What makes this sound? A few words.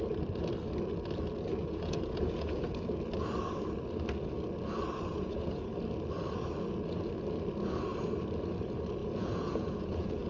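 bicycle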